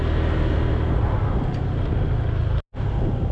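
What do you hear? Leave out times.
Motor scooter engine running while riding, with wind rushing on the microphone.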